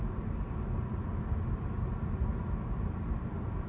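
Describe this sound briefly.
Steady road and engine noise of a moving car, heard from inside the cabin, with a low rumble and no distinct events.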